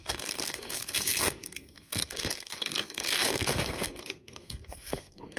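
Crinkling and tearing of a foil Magic: The Gathering booster pack wrapper as it is handled and ripped open, in several irregular bursts, the longest about three seconds in.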